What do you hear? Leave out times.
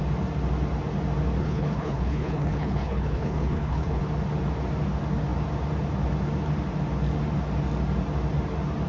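Steady mechanical hum with an even rushing noise, as of a running fan, with a few faint light clicks now and then.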